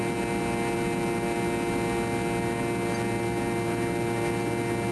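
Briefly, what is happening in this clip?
Fokker 70's rear-mounted Rolls-Royce Tay turbofans running at climb power, heard inside the cabin just behind the wing: a steady drone with several steady whining tones.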